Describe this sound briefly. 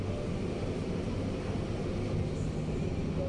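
Intercity bus's diesel engine running under way, heard from inside the cab at the front, its note shifting with speed and gears, with horn toots among the engine noise.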